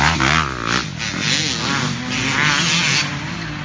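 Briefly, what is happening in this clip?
Motocross dirt bikes racing past one after another, their engines revving up and down through the gears. The pitch rises and falls as each bike comes by.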